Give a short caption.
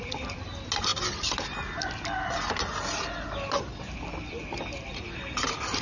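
Chickens clucking faintly, with a few sharp clinks of a metal slotted spoon against an aluminium kadai as a curry is stirred.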